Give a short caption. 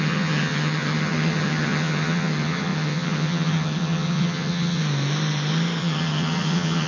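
Pulling tractor engines at full throttle hauling a sled.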